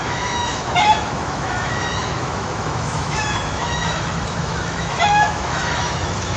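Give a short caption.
Chickens calling nearby: several short clucking calls.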